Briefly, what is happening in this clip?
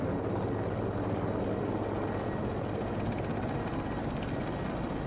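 Mi-17 helicopter with its twin turboshaft engines and main rotor running steadily while it sits on the ground.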